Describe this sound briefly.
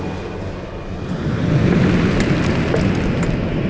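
Air Tractor agricultural plane flying low overhead: its engine and propeller drone drops in pitch as it passes, fades.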